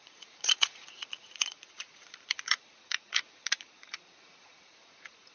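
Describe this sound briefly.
Small sharp clicks and taps of a toy truck's plastic cab parts and diecast metal chassis being handled and fitted together, coming in scattered clusters with quiet gaps between.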